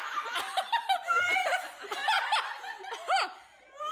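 A group of girls and women laughing hard in rapid, high-pitched bursts, dying away near the end.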